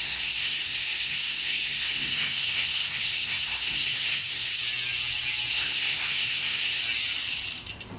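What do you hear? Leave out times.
Speedone Torpedo rear hub freewheeling, its ratchet clicking so fast it makes a loud, continuous buzz as the wheel spins with the cassette still.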